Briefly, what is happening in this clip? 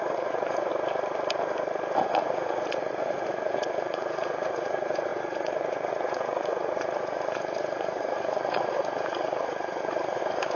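Underwater ambience picked up through a camera's housing: a steady hiss with faint scattered clicks.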